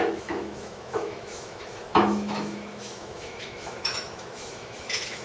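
Metal parts and tools knocking and clinking on a milling machine's table and saddle as an aluminium Y-axis motor mount and its bolts are fitted: several separate knocks, the loudest about two seconds in with a short ringing tone after it.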